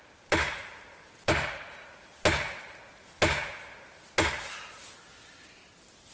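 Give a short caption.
Polymer handle of a Fiskars 28-inch chopping axe slamming into a hardwood tree trunk in deliberate overstrikes.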